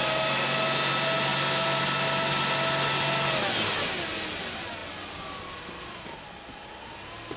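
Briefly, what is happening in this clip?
Subaru Legacy B4 3.0R spec B's 3.0-litre flat-six boxer engine idling.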